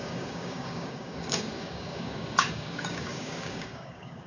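Small sharp clicks of eggshell being cracked and picked off a boiled egg by hand, a few times, over a steady hiss and low hum that stops about three and a half seconds in.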